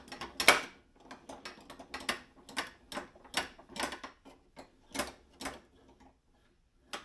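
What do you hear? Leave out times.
Clamp fittings being slid, set and adjusted on galvanized steel strut-channel clamp bars.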